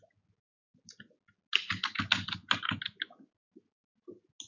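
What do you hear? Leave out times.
Computer keyboard keystrokes as a password is typed.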